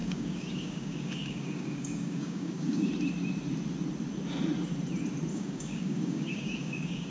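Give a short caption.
Birds chirping and calling with many short chirps and a few whistled notes, over steady low outdoor background noise.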